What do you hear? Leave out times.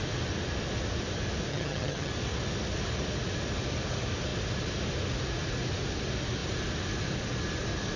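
C-17 transport's turbofan engines running on the ground: a loud, unbroken jet rush with a faint steady whine on top.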